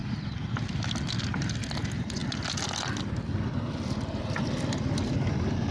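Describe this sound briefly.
Scattered clicks, crackles and scrapes of hands picking the catch out of a mesh fishing net, over a steady low rumble.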